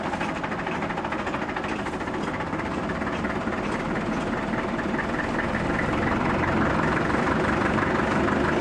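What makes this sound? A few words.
diesel engine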